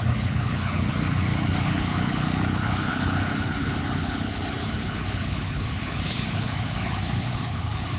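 A motor vehicle's engine running steadily as a low hum, with a brief high hiss about six seconds in.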